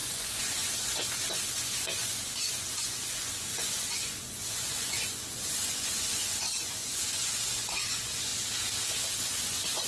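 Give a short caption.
Water mimosa sizzling as it is stir-fried in a metal wok, with a steel spatula repeatedly scraping and clinking against the pan as the greens are tossed.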